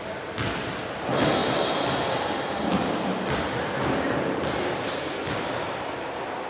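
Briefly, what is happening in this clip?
Volleyballs being struck and bouncing on the floor of a large sports hall: about ten sharp thuds at uneven intervals, each ringing on in the hall's echo, over a background of voices.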